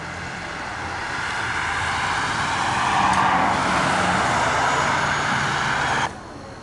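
A passing vehicle: a steady rushing noise swells to its loudest about halfway through, holds, then cuts off abruptly near the end.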